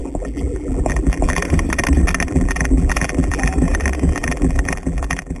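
Fishing reel and rod working under load while a fish is fought, with dense rapid clicking and rattling over a low rumble of wind and handling on the camera microphone. The sound starts and stops abruptly.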